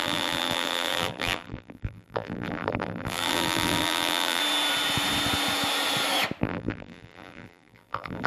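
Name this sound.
cordless drill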